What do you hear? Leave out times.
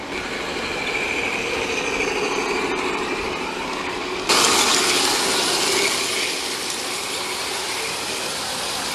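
G-scale model trains rolling along outdoor garden-railway track: a steady running noise of wheels on the rails and motor hum.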